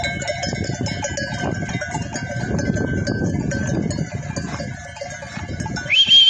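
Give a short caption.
Bells on a flock of sheep and goats jangling and clinking as the animals move and graze, over a steady rough rustle.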